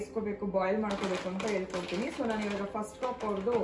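A woman talking throughout, with the crackle of a plastic snack packet crinkling in her hands from about a second in.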